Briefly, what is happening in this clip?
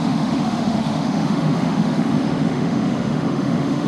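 Pilatus PC-21 trainer's PT6A turboprop engine and propeller running steadily at taxi power.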